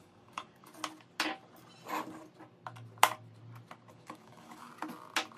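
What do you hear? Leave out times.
Hard plastic parts of a Toyota Land Cruiser GXR instrument cluster clicking, tapping and rattling as the housing is handled and its lens and bezel are worked loose.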